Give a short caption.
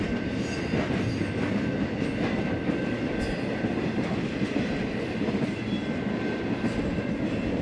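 BNSF freight train cars rolling past, a steady rumble with wheels clicking over the rail joints and a faint steady high squeal from the wheels.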